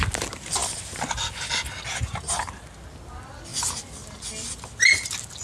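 Two small dogs, a French bulldog and a chihuahua-type dog, scuffling on concrete: faint panting and scuffling, with one short, sharp, high yelp about four and a half seconds in.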